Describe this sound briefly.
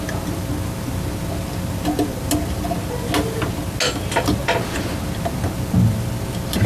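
Scattered small sharp clicks and ticks, about a dozen at uneven intervals, from an axial capacitor's wire leads being bent and pushed into the eyelets of a tube-amp eyelet board.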